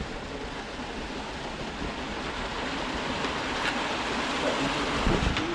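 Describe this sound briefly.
Steady rush of a mountain stream flowing over rocks.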